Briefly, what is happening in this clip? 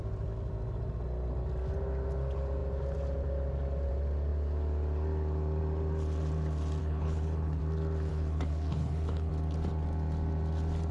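Outboard motor running steadily and driving an inflatable boat over the sea.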